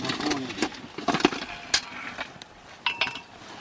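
Broken bricks and stones being packed into a fence-post hole, knocking and clinking against each other, the steel pipe post and a metal bucket: irregular sharp clinks, a couple of them ringing briefly.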